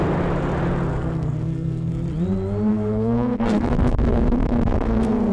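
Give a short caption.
A quadcopter's electric motors and propellers are heard loud from the onboard camera, their hum bending up and down with the throttle.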